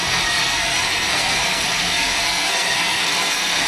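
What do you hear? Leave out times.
Sawmill saw running steadily as red meranti timber is fed through and cut.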